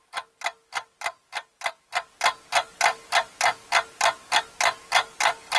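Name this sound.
clock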